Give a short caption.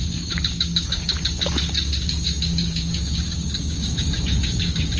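Night insects calling in a rapid, steady pulsing trill, over a low steady hum.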